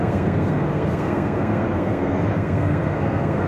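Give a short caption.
Inside an MTR M-Train metro car running at steady speed through the tunnel: a continuous rumble of wheels on rail and running gear with a steady low hum.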